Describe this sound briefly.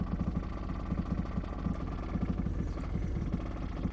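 An engine running steadily while a large log is being split.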